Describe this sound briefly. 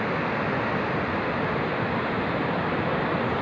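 Ocean surf breaking on the shore, a steady wash of waves.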